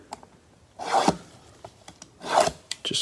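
Gloved hands rubbing and sliding on a cardboard trading-card blaster box: two short rasps, about a half and two seconds in, the first the louder.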